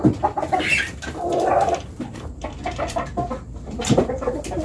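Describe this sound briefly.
Young chickens clucking on and off, with many short, sharp clicks scattered throughout.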